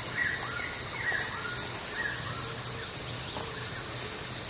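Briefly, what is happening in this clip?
Insects sounding a steady, unbroken high-pitched drone.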